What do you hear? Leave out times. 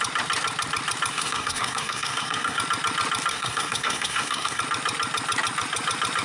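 Single-cylinder diesel engine of a two-wheel walk-behind tractor running under load as it pulls cage wheels and a plow through a flooded paddy, with a rapid, even chugging.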